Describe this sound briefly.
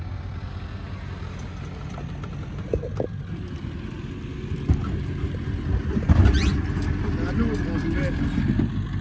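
A vehicle engine idling steadily, with a few sharp metallic knocks.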